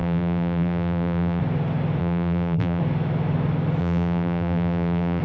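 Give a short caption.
Steady running of idling truck engines.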